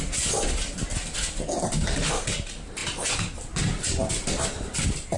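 Small dog jumping up again and again at a bone held above it, giving short whimpers among a string of irregular clicks and taps from its jumping.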